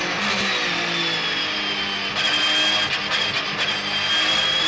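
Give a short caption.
Porsche 911 GT3 R's flat-six racing engine heard from inside the car at full throttle, climbing in pitch with quick upshifts.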